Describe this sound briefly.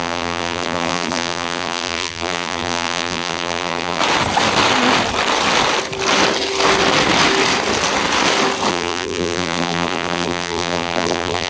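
Thin plastic bag crinkling and rustling unevenly as it is pulled, folded and pressed around a packed dress.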